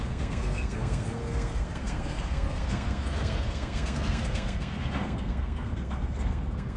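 Heavy diesel trucks driving past close by on a rough dirt road, a fuel tanker and then a tipper truck, with engine rumble and the rattling of their bodies over the bumps.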